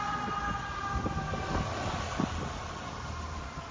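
FDNY fire engine's siren fading as the truck drives away, its pitch slowly falling, over the low rumble of the truck's engine.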